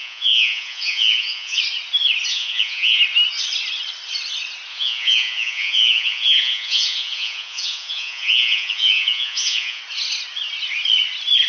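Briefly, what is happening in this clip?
Songbirds chirping and twittering: an unbroken run of short, high chirps.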